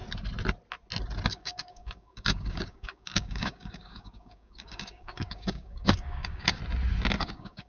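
Small screws being taken out of a Bluetooth speaker's circuit board with a hand screwdriver: irregular light clicks and scrapes of the bit and screws.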